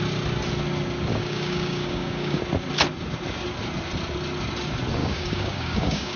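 Electric-hydraulic pump of a dump trailer running steadily as the loaded bed tips up, with soil sliding out the back. A single sharp bang about three seconds in.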